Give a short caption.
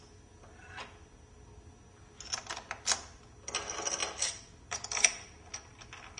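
Hands working parts on a metal machine fixture.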